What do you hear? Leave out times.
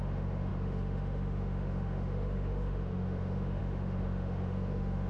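John Deere 17G mini excavator's diesel engine running steadily, heard from the operator's seat as the machine digs a trench.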